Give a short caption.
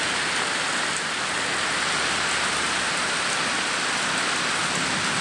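Heavy rain falling steadily on wet ground and puddles, a dense, even hiss of drops.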